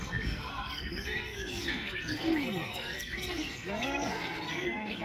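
Many caged songbirds singing at once, a dense tangle of overlapping chirps, whistles and trills with no pause, and people talking underneath.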